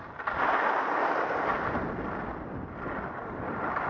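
Atomic 100 CTi skis sliding and carving on packed snow, with wind rushing over a helmet camera's microphone during a downhill run: a steady rushing noise that swells about half a second in.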